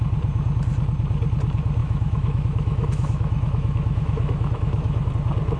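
Cruiser motorcycle engine running steadily at a slow, even beat as the bike rolls down a loose gravel road, with a few faint clicks of stones under the tyres.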